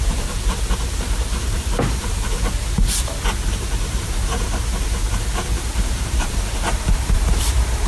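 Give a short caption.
Medium steel-free nib of a Pilot Custom 823 fountain pen scratching lightly across a Rhodia 90 gsm paper pad as cursive words are written, with scattered small ticks, over a steady low hum.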